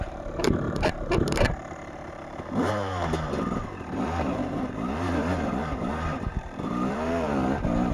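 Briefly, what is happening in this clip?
Kawasaki dirt bike engine idling.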